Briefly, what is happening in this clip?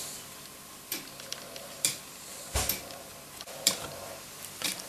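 A Meccano foliot-and-verge clock escapement ticking faintly.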